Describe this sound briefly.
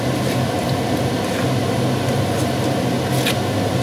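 Steady fan-like hum and hiss in a kitchen.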